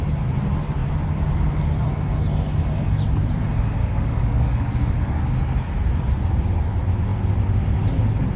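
Small birds giving short, falling chirps every second or two, over a steady low rumble of distant traffic or machinery.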